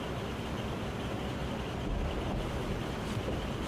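Steady low background hiss and hum of room tone, with a brief low rumble a little over one and a half seconds in.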